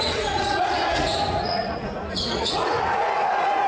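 Basketball being dribbled, bouncing on a sports-hall floor, with players' voices calling out over it.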